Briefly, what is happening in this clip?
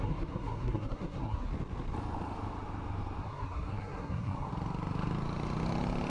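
Suzuki DR-Z400SM's single-cylinder four-stroke engine running under way, with wind buffeting the helmet microphone.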